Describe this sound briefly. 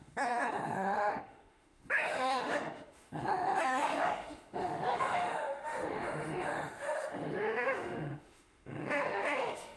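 Six-month-old pit bull puppies growling while they tug at a rag toy, in long growls broken by short pauses, with a few sharper barks.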